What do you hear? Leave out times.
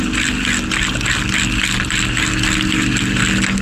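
Fishing reel being cranked to retrieve a lure: rapid ticking over a steady low hum.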